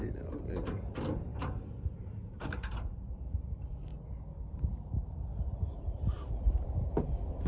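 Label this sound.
vehicle door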